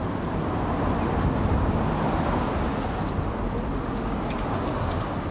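City road traffic noise: a steady rush of vehicles that swells about one and a half seconds in, as a car passing would, with a few light clicks near the end.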